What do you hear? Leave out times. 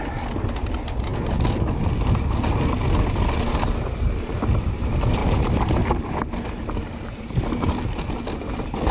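Santa Cruz Hightower LT mountain bike running fast down a dirt singletrack: tyres rolling and skidding over dirt and roots, with the chain and bike clattering over the bumps and wind rumbling on the camera microphone. The rolling noise swells and dips with the terrain.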